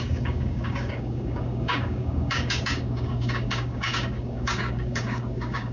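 Scattered light clicks and ticks, about a dozen at irregular intervals, from handling a Spider Farmer SF300 LED grow light panel and its hanging hardware, over a steady low hum.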